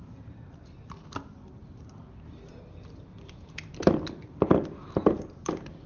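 Slime being squished by hand in a plastic bowl, a jelly slime pressed into other slimes: a few faint clicks, then from about four seconds in a quick run of wet clicks and pops.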